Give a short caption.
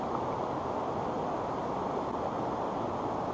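Steady rush of a small rocky mountain stream flowing over stones.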